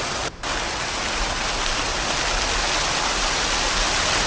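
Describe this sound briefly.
Steady rain, an even continuous hiss.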